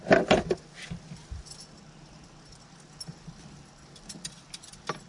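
Metal clinks and rattles of fishing gear handled in an aluminium boat: a quick cluster in the first second, then scattered single clicks.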